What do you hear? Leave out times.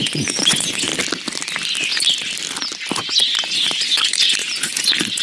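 Small birds chirping and singing steadily over a dense, fast crackle of clicks and patter.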